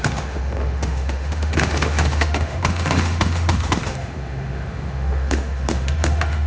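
Paintball markers firing: many sharp pops in quick, irregular succession, thinning out for about a second past the middle before picking up again, over a steady low hum.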